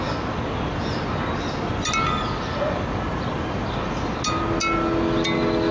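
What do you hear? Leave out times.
Chimes ringing in a few scattered bright strikes.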